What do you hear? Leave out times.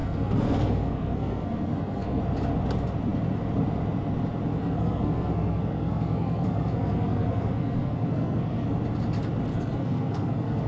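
Route bus running along the road, heard from inside the cabin: a steady engine and road rumble whose engine note rises and falls as the bus speeds up and slows.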